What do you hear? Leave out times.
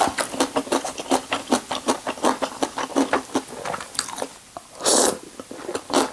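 Close-miked eating of instant stir-fried ramen noodles.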